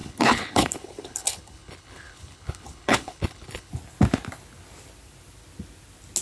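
Thick slime being kneaded and stretched by hand, giving irregular sticky clicks and pops, a few louder than the rest.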